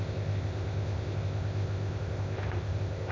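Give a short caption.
Truck-mounted borewell drilling rig running steadily while drilling: a loud, unbroken engine drone with a deep, even hum.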